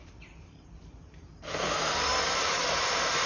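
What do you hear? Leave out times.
Electric chainsaw cutting into a tree trunk in two long runs with a short silent pause between.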